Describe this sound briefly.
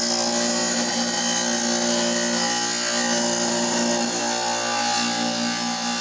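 Kobalt wet tile saw running with its blade cutting through a firebrick: a steady motor hum under a loud grinding hiss.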